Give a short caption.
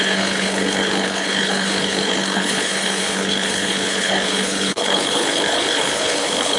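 Air compressor running steadily with a hum and a high whine, feeding a suction-feed spray gun whose air hisses as it sprays finish onto wood.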